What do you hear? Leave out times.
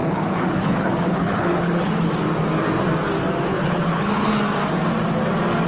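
Engines of several banger racing cars running together at varying revs, a steady mixed din from the pack.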